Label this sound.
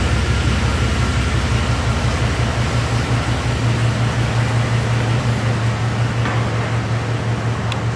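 diesel truck engine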